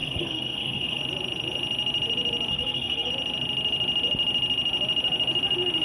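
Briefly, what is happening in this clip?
The MHF300L machine is switched on at its push-button with a click and gives off a steady high-pitched whine that holds one pitch throughout.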